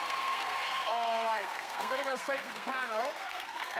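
Studio audience applauding and cheering, with individual voices shouting out over the steady clapping.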